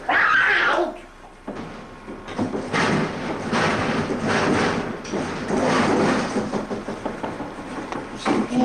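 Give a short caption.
Young children's voices, chattering and calling out in high, wavering tones.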